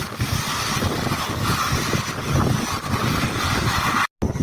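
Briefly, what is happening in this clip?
Boeing P-8A Poseidon's twin CFM56 turbofan engines running as it taxis, a steady jet rush mixed with wind buffeting the microphone.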